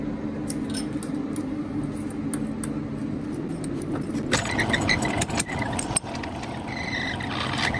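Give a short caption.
Metal lathe hums steadily.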